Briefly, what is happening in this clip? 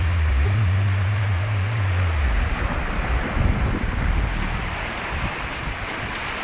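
Wind buffeting the microphone over the wash of the sea.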